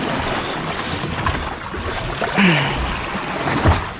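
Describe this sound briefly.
Wind buffeting the microphone and sea water slapping against the hull of a drifting fishing boat.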